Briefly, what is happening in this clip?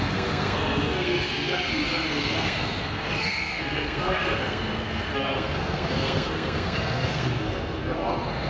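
Small cars' engines revving as they drive around an indoor arena floor, mixed with the noise of a large crowd, all echoing in the hall.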